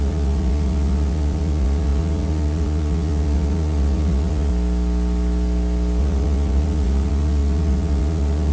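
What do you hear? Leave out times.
Loud, steady electrical hum with a stack of even overtones over a constant hiss.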